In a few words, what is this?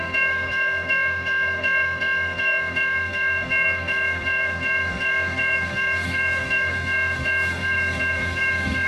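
railroad bell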